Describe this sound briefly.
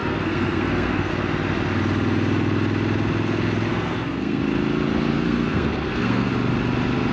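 Triumph Scrambler 1200 XC's parallel-twin engine idling.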